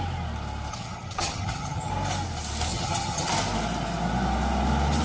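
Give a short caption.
A compact tractor's engine running under changing load as its front grapple pushes into a tree, the engine note rising and falling.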